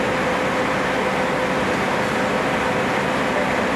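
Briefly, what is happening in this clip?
Intercity coach's diesel engine running as the bus moves slowly: a steady drone with a constant humming tone.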